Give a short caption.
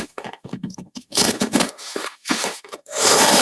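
Box cutter slicing through packing tape and cardboard on a shipping box, with tape tearing as the flaps are pulled open. It comes as several short scraping strokes.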